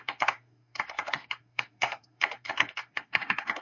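Fast typing on a computer keyboard: quick runs of keystrokes, with a brief pause about half a second in.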